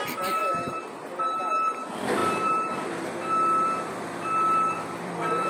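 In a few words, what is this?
reversing alarm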